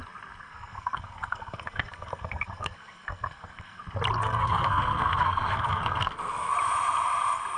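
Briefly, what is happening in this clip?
A scuba diver's exhaled breath bubbling out of the regulator underwater.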